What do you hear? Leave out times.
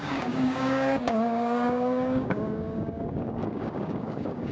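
Rally car engine accelerating hard, its pitch climbing.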